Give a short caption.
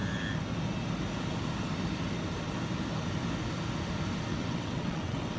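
Shoe-repair finishing machine running steadily, with a rushing whoosh and a high whine that comes and goes as the work is pressed to it.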